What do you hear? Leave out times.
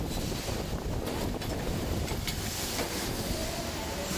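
Muratec 80-ton CNC press brake running: a steady low hum under a continuous noisy mechanical rumble, with no separate strokes.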